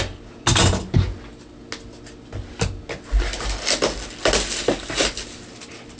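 Cardboard trading-card box handled by hand on a table: a scattered series of short taps and rustles, about one every second or less.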